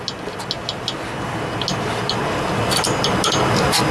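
Small irregular metal clicks and ticks of a 9/64 Allen key working the screws out of a rifle handguard, sparse at first and more frequent in the second half.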